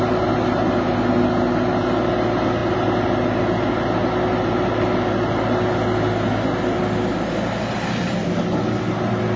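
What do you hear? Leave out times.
Caterpillar 312B excavator's diesel engine running steadily while the machine digs.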